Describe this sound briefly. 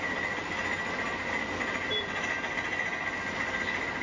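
Comacchio MC 12 crawler drill rig running and driving a self-drilling hollow bar into a shotcrete wall with its drill head: a dense, steady mechanical clatter, with a high whine over the first part.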